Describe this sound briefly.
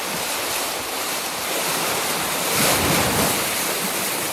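Choppy sea with small waves breaking and washing in.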